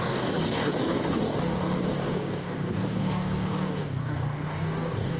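Honda ATV engine running steadily under way, its pitch dropping a step about four seconds in, with a constant rushing noise over it.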